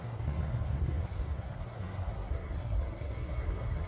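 Distant airplane engine drone carrying across an airfield, over a strong, uneven low rumble, with a faint steady whine.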